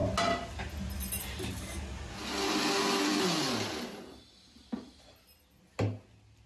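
Electric mixer grinder with a stainless steel jar run in a short burst of about two seconds, grinding cooked tomato chutney; its motor whine falls away as it is switched off. A sharp clink of the steel jar comes near the start, and a few short knocks follow the grinding.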